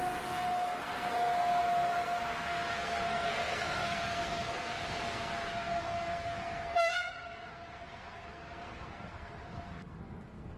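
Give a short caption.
Train running through the station.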